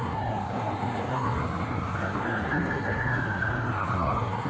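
Emergency vehicle siren wailing: one slow tone that falls, rises and falls again, each sweep lasting about two seconds.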